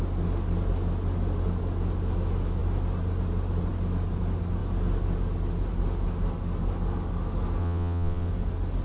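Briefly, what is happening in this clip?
Steady low rumble and hum of a parked car's engine idling, heard from inside the cabin.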